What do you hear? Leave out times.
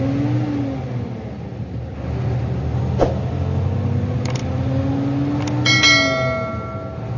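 Engine of the vehicle being driven, heard from inside the cab as a steady low hum.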